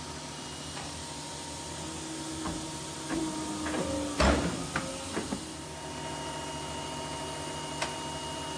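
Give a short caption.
Polar 92X guillotine paper cutter humming steadily while it runs, going through two cut cycles.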